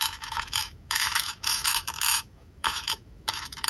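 Small resin nail charms clattering and scraping against a plastic tray as long fingernails push them around, in a run of short rattles with a few sharp clicks.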